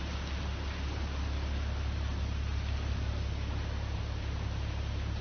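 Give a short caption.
Steady rushing roar of dust-laden air blowing out of an underground mine's ore-pass draw point, driven by the piston effect of falling ore, with a low hum underneath.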